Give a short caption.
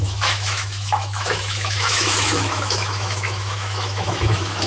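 Cloth towels being hand-washed in soapy water: repeated splashing, squelching and scrubbing of wet fabric against the metal drainboard.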